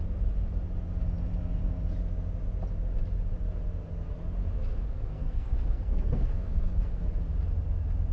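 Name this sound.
truck engine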